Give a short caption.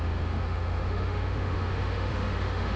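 Close road traffic: heavy diesel truck engines running with tyre noise as vehicles pass, a steady low engine drone throughout.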